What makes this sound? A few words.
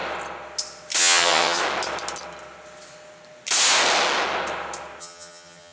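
gunshot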